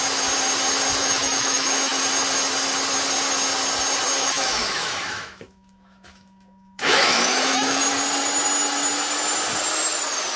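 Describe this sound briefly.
Vintage Skil 3/4-inch heavy-duty drill with a 9-amp motor boring into a block of wood with a large wood bit.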